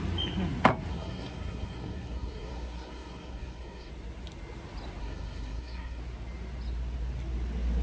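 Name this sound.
car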